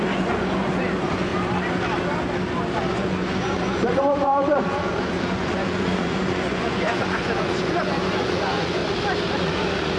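Excavator's diesel engine running steadily while its boom holds a man-cage aloft, under the murmur of voices from an outdoor crowd. A voice stands out briefly about four seconds in.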